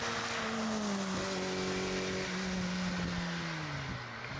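Škoda 130-series rally car's four-cylinder engine as the car passes close at speed, its note sliding lower in pitch as it goes by, with a rush of road and wind noise loudest about the first second. Near the end the engine note dips and then rises again.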